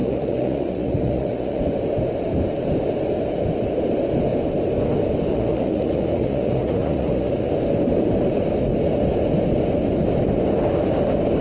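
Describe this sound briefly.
A longboard rolling fast downhill on asphalt.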